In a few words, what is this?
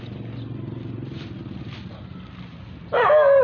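dog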